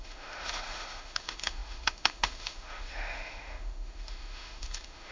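Knife carving a notch into a wooden bow-drill fireboard: short scraping cuts with scattered sharp clicks as the blade bites and chips come away.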